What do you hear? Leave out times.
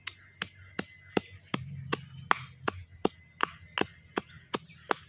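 Steady chopping.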